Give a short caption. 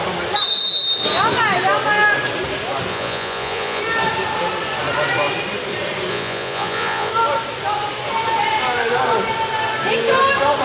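Water splashing and churning as water polo players swim and wrestle for the ball, with voices shouting throughout.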